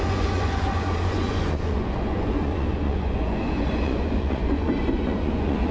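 Freight train of covered hopper cars rolling past close by: a loud, steady, deep rumble of wheels on the rails.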